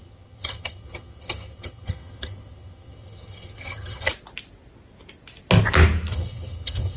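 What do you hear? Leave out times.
Scissors snipping paper in short, scattered cuts as a small paper piece is trimmed.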